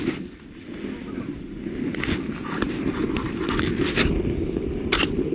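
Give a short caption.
Wind rushing over the microphone of a pole-held action camera while a snowboard slides through deep powder, a loud rumbling hiss with scattered ticks.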